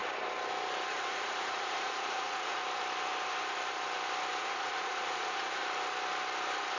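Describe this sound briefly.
Portable generator engine running steadily: a loud, even drone with a constant hum.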